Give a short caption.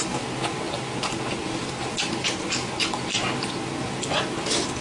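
Mouth sounds of eating a chicken drumstick: chewing and smacking, with short wet clicks scattered throughout.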